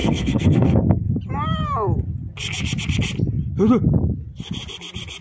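Three bursts of coarse scraping, each about a second long, with a short call that falls in pitch between the first two.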